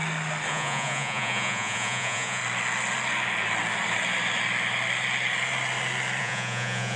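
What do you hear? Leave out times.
Diesel engine of an International Harvester pulling tractor working hard under load as it drags a weight-transfer sled. The engine note is loud and continuous, rising and dipping slightly in pitch.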